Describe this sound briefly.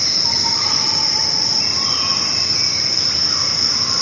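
Steady, high-pitched chorus of forest insects droning without a break.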